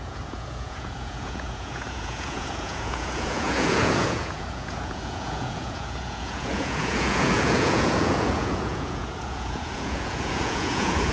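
Small waves breaking and washing up a sandy beach, swelling three times about four seconds apart. Wind rumbles on the microphone underneath.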